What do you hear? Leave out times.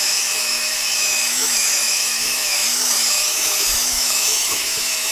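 Cordless drill spinning a round drill-brush attachment against a carpet floor mat: a steady motor hum under the scrubbing hiss of the bristles on the pile, working carpet cleaner into the fibres.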